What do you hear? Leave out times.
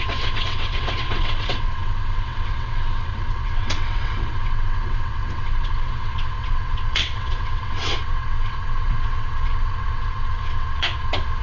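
Airbrush compressor running steadily with a fast, even pulsing hum and a faint whine.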